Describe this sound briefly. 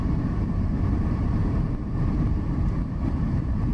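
Steady cabin noise inside a Boeing 747-400 on approach to land: a loud, even low rumble of the engines and the air rushing past the fuselage, with faint steady whine tones above it.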